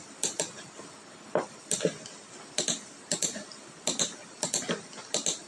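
Computer keyboard keys clicking in irregular, sparse typing, often two strokes close together, a few a second.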